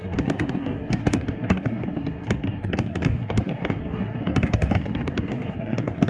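Fireworks display: a rapid, unbroken barrage of shell bursts and sharp crackles over a continuous low rumble, from many gold crackling shells going off at once.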